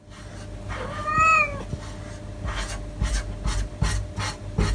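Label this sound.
cat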